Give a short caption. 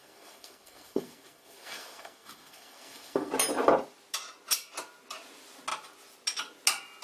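Irregular metallic clunks and knocks from handling a vintage lathe's cast-iron cone pulley and V-belt drive, with a few louder clusters of clatter, over a faint steady hum.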